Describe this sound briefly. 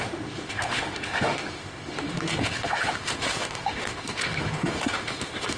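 A hooked fish splashing and sloshing at the surface of a pond as it is brought in toward the bank, with scattered small clicks and rustles.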